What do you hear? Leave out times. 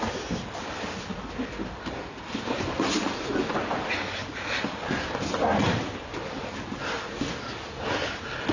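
Grappling on gym mats: irregular scuffs and thuds of bodies moving.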